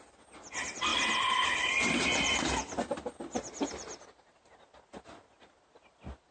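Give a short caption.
Backyard chicken flock calling.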